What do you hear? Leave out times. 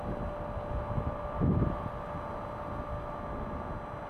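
Wind gusting against a Rode VideoMic Go fitted with a furry windshield: low rumbling buffets that swell and fade.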